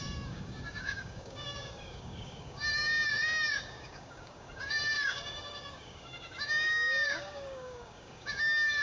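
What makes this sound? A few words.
goat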